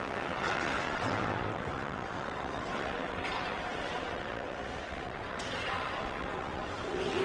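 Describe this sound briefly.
Ice hockey play on a rink: many sharp cracks and thuds of sticks and the puck striking the ice and boards.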